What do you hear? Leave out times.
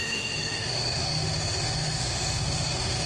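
Freight train passing, its cars rolling by with steady high-pitched wheel squeal.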